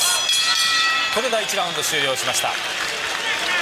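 A boxing ring bell is struck once near the start and rings for about a second, marking the end of a round. Voices call out over arena crowd noise.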